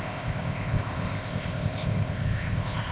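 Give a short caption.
Open-country ambience: a steady low rumble with a faint even hiss above it.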